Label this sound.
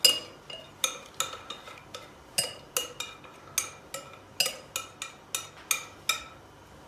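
whisk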